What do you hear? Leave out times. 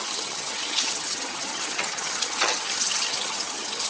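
Thick cornflour gravy with fried bread cubes and onions sizzling steadily in a hot kadhai, stirred now and then with a wooden spatula that makes a few faint clicks against the pan.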